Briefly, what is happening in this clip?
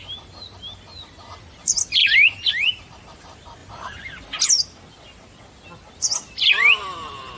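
Birds chirping.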